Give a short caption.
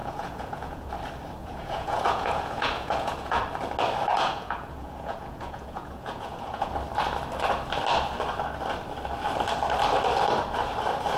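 Plastic packaging of a Baby Born Surprise toy capsule crinkling and clicking as it is peeled and unwrapped by hand. The sharp crackles come in two spells.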